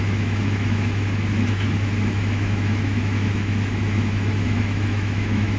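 A kitchen appliance or fan running: a steady low hum with an even hiss over it, unchanging throughout.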